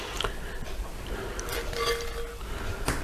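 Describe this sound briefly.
Soft, wet plops of thick almond filling dropping from a glass mixing bowl onto a pastry-lined baking tray, with a utensil scraping and lightly clicking against the glass.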